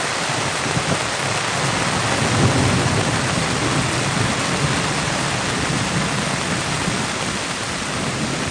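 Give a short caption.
Heavy rain pouring steadily, an even hiss.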